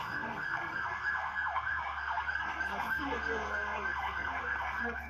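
Fire engine siren in fast yelp mode: rapid up-and-down sweeps about three a second, loud, cutting off about four and a half seconds in.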